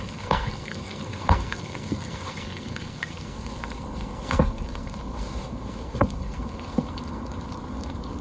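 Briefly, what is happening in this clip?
A wooden stake being pounded into soft earth with a heavy hand-held striker.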